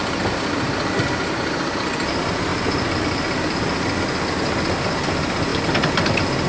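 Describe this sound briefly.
Engine and road noise from a vehicle driving slowly over cobbled streets, steady throughout.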